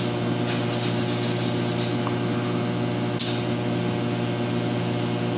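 Steady low electrical hum with a ladder of evenly spaced overtones, and a single sharp click about three seconds in.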